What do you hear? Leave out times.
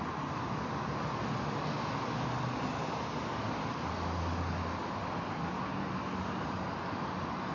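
Steady road traffic: cars and other vehicles driving past on a busy city boulevard, heard as a continuous wash of engine and road noise.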